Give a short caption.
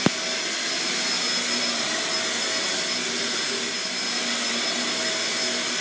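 Shark Navigator Swivel upright vacuum cleaner running steadily as it cleans carpet.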